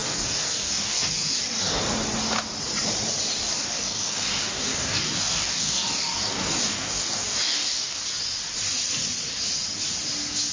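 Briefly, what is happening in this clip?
Automatic cup filling and sealing machine running: a loud, steady hiss over a low hum, with now and then a click or knock as its pneumatic filling heads work.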